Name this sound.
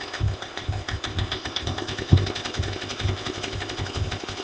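diesel engine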